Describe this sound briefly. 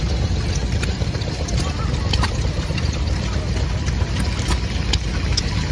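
Vintage stationary engines running on display, giving irregular sharp clicks and knocks over a steady low rumble.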